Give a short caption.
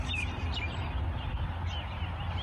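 Small songbirds chirping and twittering in quick, repeated short notes throughout, over a steady low rumble.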